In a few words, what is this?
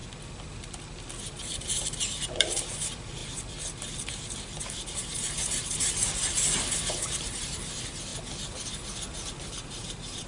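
palette knife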